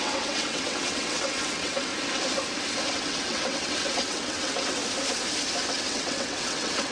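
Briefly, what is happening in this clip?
Clinchfield 676 steam locomotive working a train across a bridge: a steady, even rush of exhaust and running-gear noise with no distinct exhaust beats.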